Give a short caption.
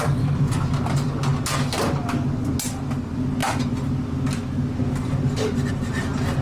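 Busy commercial kitchen: a steady low hum of extractor fans and gas burners under repeated clinks and knocks of metal pans, trays and utensils.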